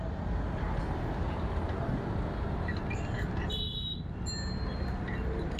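Steady low rumble of wind and road noise on an action camera while riding in road traffic, with a brief high tone about three and a half seconds in.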